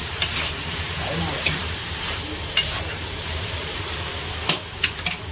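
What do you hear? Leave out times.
Potato and lentil sabzi sizzling in an iron kadai while a metal spatula scrapes and clacks against the pan in sharp knocks.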